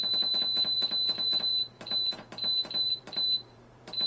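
Cosori electric pressure cooker's control panel beeping as its buttons are pressed to set the sauté time. There is a fast run of short high beeps, about six a second, for nearly two seconds, then single beeps about every half second, each with a faint click of the button.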